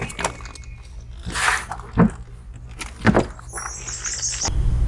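Knocks and thumps of gear being handled in a small aluminum fishing boat, the loudest about three seconds in, with a brief run of high chirps. A steady low hum starts suddenly near the end.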